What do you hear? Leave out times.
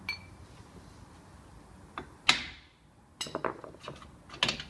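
Scattered metal clinks and knocks as the rear hub nut comes off and the hub is tapped loose and pulled off the stub axle of a drum-brake rear axle.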